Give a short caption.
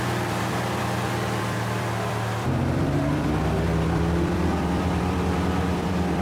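Airboat powered by a supercharged 440-cubic-inch GM engine driving counter-rotating carbon-fibre propellers, running hard under way. The engine-and-propeller drone rises and falls in pitch with the throttle, in several segments that change abruptly.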